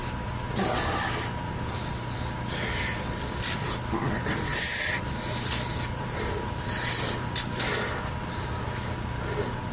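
Breathy exhales and snorts from a person signing, with a few sharp taps and rubs of hands against each other and against clothing. Under it runs a steady electrical hum.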